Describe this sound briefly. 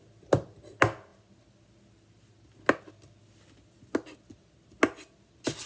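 Chef's knife cutting through avocado flesh and striking a plastic cutting board.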